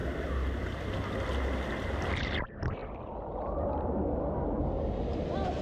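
Rushing, splashing water of a water park's wild-river rapids ride, with a steady deep rumble. About two and a half seconds in, the sound cuts out for an instant and comes back duller.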